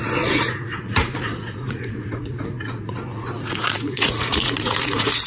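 Soft rubbing of a trading card being slid into a plastic sleeve and toploader, with one light click about half a second in. Near the end, growing crinkling as a foil trading-card pack is torn open.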